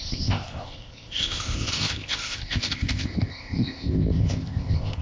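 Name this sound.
spray bottle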